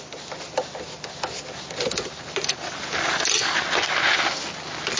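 Small metallic clicks and scrapes of hand tools working the screws that hold a portable bandsaw to its stand, with a louder clatter about three and a half seconds in.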